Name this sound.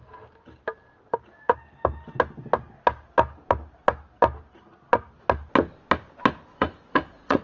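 handsaw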